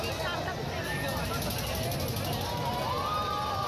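A fairground ride in motion: a steady, loud rumble with the voices of riders and crowd rising and falling over it.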